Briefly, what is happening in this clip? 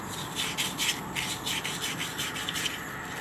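Sandpaper rubbing back and forth on an electric fan motor's rotor shaft in quick, irregular strokes, cleaning a shaft that the owner thinks has burnt and is sticking.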